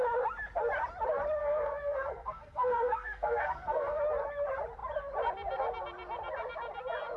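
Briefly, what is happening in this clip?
A pack of scent hounds in full cry on the trail of wild boar.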